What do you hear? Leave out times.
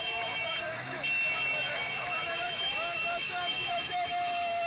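Excited street crowd cheering and shouting, many voices at once, with motorbike and car engines and horns sounding among them.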